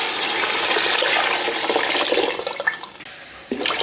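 Water being poured in a stream into a large cooking pot of thick tomato and onion sauce, splashing as it fills. The pouring breaks off briefly about two and a half seconds in, then resumes.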